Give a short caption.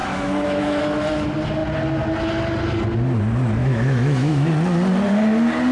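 Several high-performance sports cars lapping the circuit, their engines rising and falling in pitch through gear changes as they pass and overlap.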